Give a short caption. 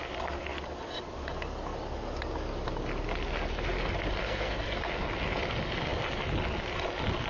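Mountain bike tyres rolling over a gravel trail: a steady crunching hiss scattered with small sharp clicks and rattles, with some wind on the microphone.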